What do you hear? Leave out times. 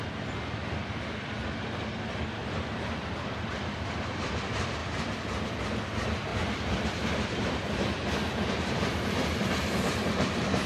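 A BNSF mixed freight train's cars rolling past.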